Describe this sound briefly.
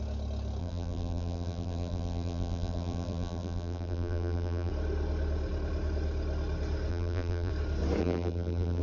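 Toyota MR2's swapped gen-4 3S-GTE turbocharged four-cylinder running at a steady idle through a cat-back exhaust.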